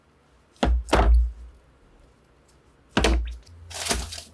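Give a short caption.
Rusty steel rifle parts knocking and clattering as they are handled and set in a plastic tub of liquid, with some splashing.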